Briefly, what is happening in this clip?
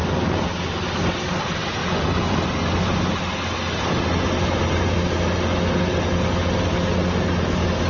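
Kubota DC-105X combine harvester's diesel engine running steadily under a broad rush of machinery noise.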